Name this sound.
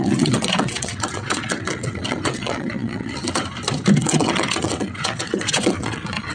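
outboard motor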